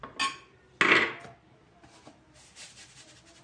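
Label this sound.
kitchenware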